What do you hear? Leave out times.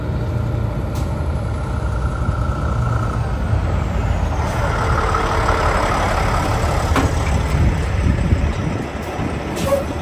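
Loaded log truck's diesel engine rumbling as it comes up the road, growing louder as it draws near.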